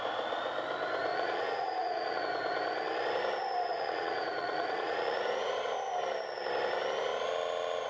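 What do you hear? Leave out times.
Simulated Volvo FH16 750 truck engine played by an RC engine-sound module through a small speaker: the engine revs up and down several times.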